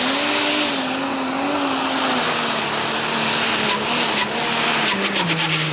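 Pro Stock pulling tractor's turbocharged diesel engine running hard. Its pitch wavers, then steps down from about five seconds in as the revs fall. Sharp cracks come through from about four seconds in.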